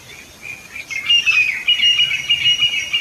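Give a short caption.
Grey francolin pair calling.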